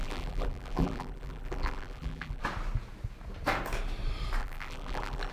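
Footsteps on a gravelly, debris-strewn mine floor: a few irregular crunching steps about a second apart, over a low rumble.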